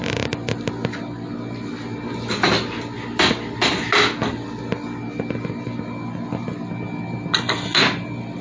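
Several short, sharp knocks and clicks, the loudest around three to four seconds in and again near the end, over a steady hum.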